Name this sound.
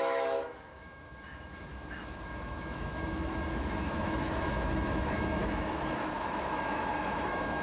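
freight train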